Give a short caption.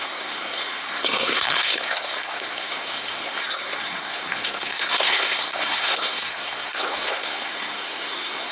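Shallow river running over stones, a steady rush of water.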